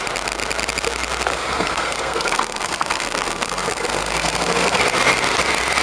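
Low, steady engine and road hum inside a car's cabin while driving in slow city traffic, with scattered light clicks and rattles from the handheld camera.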